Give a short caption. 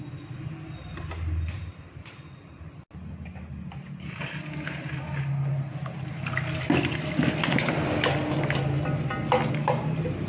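Utensils clinking and scraping against a stainless steel pot as boiled chicken feet are stirred and scooped, in frequent sharp clicks.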